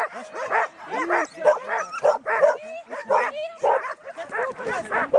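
A dog barking continuously in short, rapid barks, about three a second, while running an agility course.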